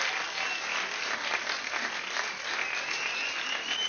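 Club audience applauding, a dense patter of many hands clapping. A thin, wavering whistle sounds over the applause in the second half, rising slightly near the end.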